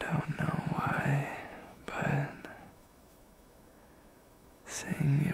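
A man whispering softly in three short phrases, with pauses between.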